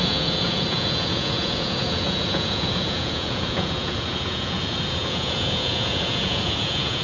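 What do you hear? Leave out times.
Aceretech ACS cascade plastic-film pelletizing line running, a steady loud machine noise as film is fed in and processed.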